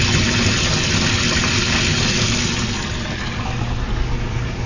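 Water from a hose running and splashing into an aquaponics flood-and-drain grow bed as it fills toward the standpipe height. A steady hiss that turns fainter and more uneven about three seconds in.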